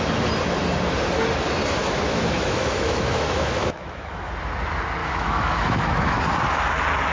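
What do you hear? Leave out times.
Freight train rolling across a high railway bridge: a steady rumble of wheels on rails.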